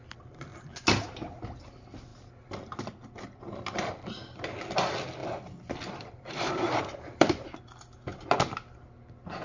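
Die-cast Disney Pixar Cars toy cars pushed by hand across a tabletop: wheels rolling and scraping, with several sharp clicks as the metal cars knock against each other and are set down.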